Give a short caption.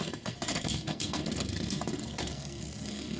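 Two Beyblade X spinning tops, Lightning L-Drago and Wizardarrow, whirring in a plastic stadium and clattering against each other and the stadium wall in a run of sharp clicks and knocks.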